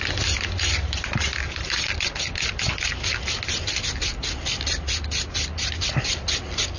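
Aerosol spray paint can hissing as a second coat goes on, the hiss coming and going in quick pulses, about five or six a second.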